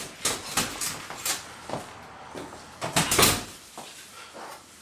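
Footsteps crossing a room, then a hotel room door being opened and shut, loudest about three seconds in, with a short knock near the end.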